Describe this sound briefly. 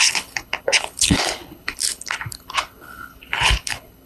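Close-miked eating of a strawberry rare cheese tart: crunchy bites and chewing of the pastry shell and cream, with short clicks of a metal fork cutting through the tart against the plate.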